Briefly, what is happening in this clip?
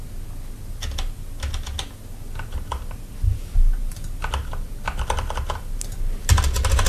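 Computer keyboard being typed on in short irregular runs of key clicks, entering a password at a login prompt, with a couple of dull low thumps among the keystrokes.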